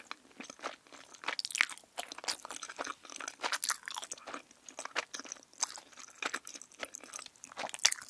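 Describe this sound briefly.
Close-miked chewing of sticky, chewy rice cakes (tteokbokki) in black bean sauce, heard as a dense, uneven run of small mouth clicks and bites.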